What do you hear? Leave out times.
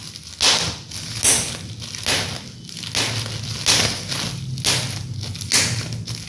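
Plastic bubble wrap crinkling as fingers squeeze it.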